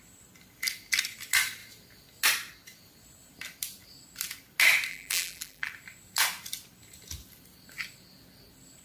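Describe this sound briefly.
Plastic clicks, snaps and short scrapes from a quartz clock movement's case being pried open with a flat metal tool, scattered and irregular.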